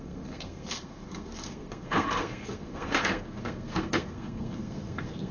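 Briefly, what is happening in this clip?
Plates, bowls and a drinking glass knocking on a wooden tabletop while two people eat by hand.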